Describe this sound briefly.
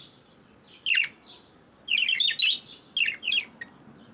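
Budgerigar giving dozens of short, sharp calls in irregular bursts.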